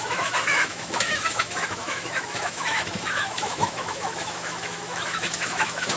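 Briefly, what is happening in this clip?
Many broiler chickens clucking and squawking all at once as they are caught and handled, with scattered knocks and a steady low hum underneath.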